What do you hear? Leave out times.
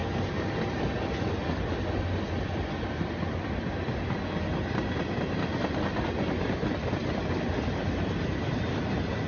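Freight train cars rolling past with a steady rumble and rattle of steel wheels on rail and a clickety-clack.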